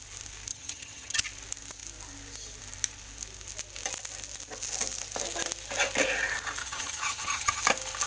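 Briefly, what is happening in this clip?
Egg omelette with chopped tomato, onion and green pepper sizzling in an aluminium frying pan, a steady hiss with scattered small pops and crackles.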